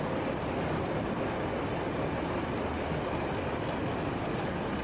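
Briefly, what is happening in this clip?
Model train of passenger cars rolling past on the layout track: a steady running rumble with faint fine clicking of the wheels.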